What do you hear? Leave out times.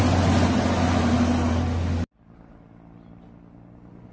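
Sentinel diesel shunter's Rolls-Royce engine running as the locomotive approaches and passes close by, growing steadily louder to a peak.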